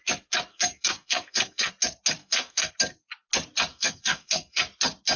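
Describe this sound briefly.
A hammer tapping quickly on a steel pin punch to drive the pad retaining pin out of a Hellcat's six-piston front brake caliper.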